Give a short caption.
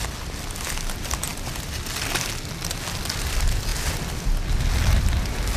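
Dry leaf litter rustling and crackling as a hand and a machete blade push through it.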